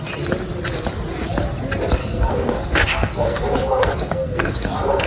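Footsteps on a concrete lane, with a bird close by repeating a short, high, rising call about twice a second.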